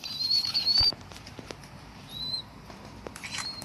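Hand-reared young sparrow cheeping thinly and high while being spoon-fed: a run of chirps in the first second, then two short single chirps, with soft wing flutters and light clicks around the spoon and steel bowl.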